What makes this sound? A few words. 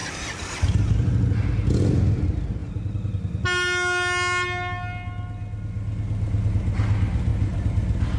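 train horn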